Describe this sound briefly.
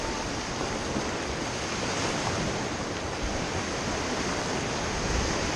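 Steady rush of fast river water around an inflatable raft heading into a whitewater rapid, with some wind noise on the microphone.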